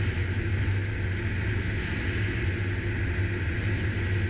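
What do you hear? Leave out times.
Ski-Doo snowmobile running at a steady cruising speed, heard from the rider's seat: a constant engine and track drone with no revving or let-up.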